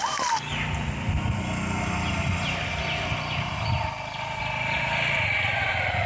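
Motor scooter's small engine running at a distance: a faint, steady low hum.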